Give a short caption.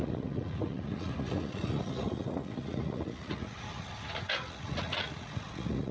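Sumitomo mini excavator's diesel engine running under load while the hydraulic arm digs and lifts a bucket of soil.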